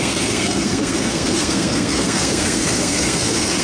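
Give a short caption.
Water jet from a hose spray gun washing down milking clusters and a stainless steel parlour rail: a steady rushing hiss of spray.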